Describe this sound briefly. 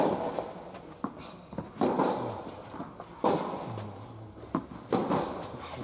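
Tennis balls struck by rackets and bouncing on an indoor hard court in a baseline rally.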